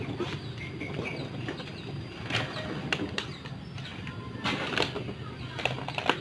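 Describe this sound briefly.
Outdoor ambience by an urban lake: a steady low hum under scattered clicks and taps.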